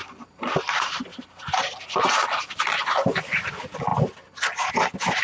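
Scored kraft cardstock box pieces being slid, folded and handled on a craft mat: irregular papery rustling and scraping in short uneven bursts.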